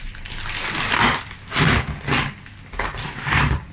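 Plastic air-column packaging crinkling and rustling in a series of irregular bursts as it is handled and pulled open, the loudest just after a second in.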